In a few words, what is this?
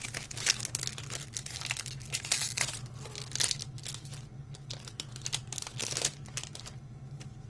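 foil wrapper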